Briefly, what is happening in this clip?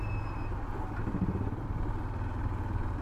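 Steady low rumble of a motorcycle on the move: engine and road noise with wind on the microphone, running evenly without a break.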